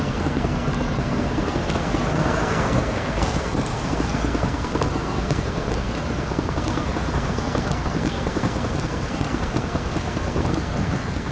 Kaohsiung Station, Kaohsiung City - Hand luggage
Hand luggage in the old Railway Station Square, Sony PCM D50
苓雅區 (Lingya), 高雄市 (Kaohsiung City), 中華民國, 5 April 2012